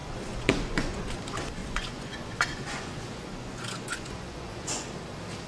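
Metal portion scoop clicking and scraping against a stainless steel bowl while scooping minced chicken filling, a string of short sharp ticks over a steady low hum.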